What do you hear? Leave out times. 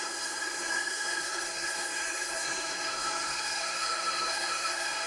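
A 12 V linear actuator's electric motor and gearbox running with a steady high whine as it raises the hinged solar panel array.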